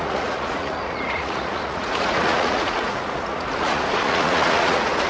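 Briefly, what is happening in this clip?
Small lake waves lapping against the shore.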